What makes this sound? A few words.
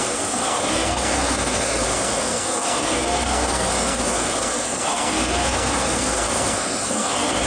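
rowing machine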